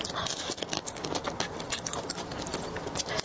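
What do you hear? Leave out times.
Mantis shrimp eaten close to the microphone: the shell crackles and crunches as it is bitten and pulled apart by hand, with chewing. Many small clicks and crackles run on without a break.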